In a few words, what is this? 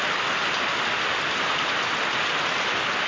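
rain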